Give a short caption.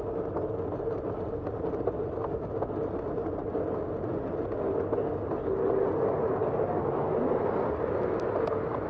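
Bicycle riding along an asphalt street, heard from a bike-mounted camera.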